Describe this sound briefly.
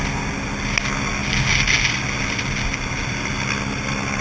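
Snowmobile engine idling steadily close by.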